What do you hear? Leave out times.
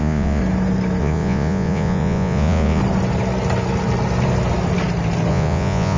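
An old off-road vehicle's engine and cabin, heard from inside while it drives on a rough dirt track: a steady engine drone with rattles from the body.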